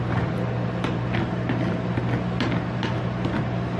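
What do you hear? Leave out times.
Metal spatula scraping and tapping on the steel freezing plate of a rolled-ice-cream machine as the ice cream is spread thin, over the machine's steady low hum.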